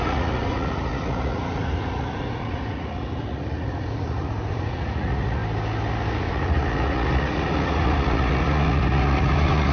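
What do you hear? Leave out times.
Farmtrac 90 HP tractor's diesel engine working under load as it pulls a spring-tine cultivator through ploughed soil. The sound grows louder and fainter several times as the tractor passes back and forth.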